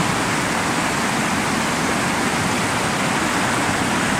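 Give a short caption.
The Sieber, a Harz mountain river running high, rushing over rocks in whitewater rapids.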